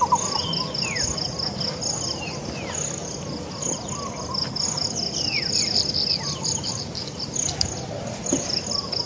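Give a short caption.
Forest ambience: insects trilling in rapid pulsed bursts over a steady high drone, with birds giving short falling whistled calls.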